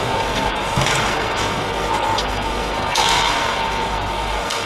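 Badminton racket strokes on a shuttlecock during a rally: a sharp hit about half a second in and a louder one about two and a half seconds in, with a few fainter ticks between, over steady sports-hall background noise.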